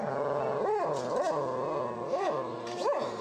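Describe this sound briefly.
Dog howling along in a series of short rising-and-falling yowls.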